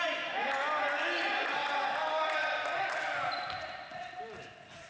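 Several young people's voices calling and shouting over one another in an echoing sports hall, with scattered thuds on the floor. The voices die down near the end.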